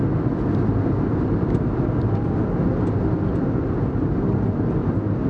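Steady cabin noise of an airliner in cruise: the even, low rush of engines and airflow heard from a window seat.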